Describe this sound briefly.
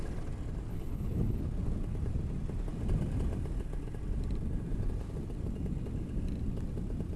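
Paramotor engine and propeller running in flight.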